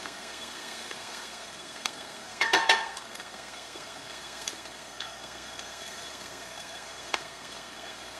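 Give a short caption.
Diced onions sautéing in canola oil in a hot stainless-steel stock pot: a steady sizzle, with the utensil stirring them now and then.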